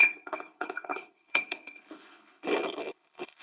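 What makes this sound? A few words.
knife and glass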